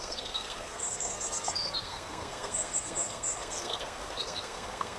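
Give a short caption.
Shallow river running over rocks: a faint, steady rush of water.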